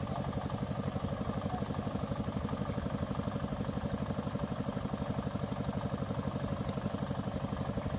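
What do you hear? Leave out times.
A small engine running steadily at idle, with a rapid, even chugging beat that does not change.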